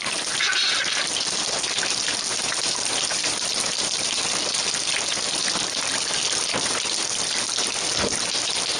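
Water spraying from the inflatable whale's spout and pattering steadily onto the pool water: an even hiss of falling droplets. Two soft thumps come near the end.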